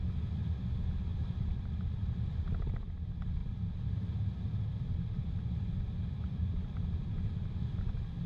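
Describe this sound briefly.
Steady low rumble of road, tyre and engine noise inside a car's cabin while cruising on a paved highway.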